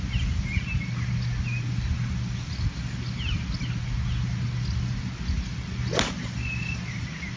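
A single sharp click of a 9-iron striking a golf ball, about six seconds in.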